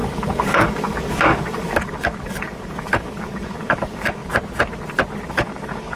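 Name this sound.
frying pan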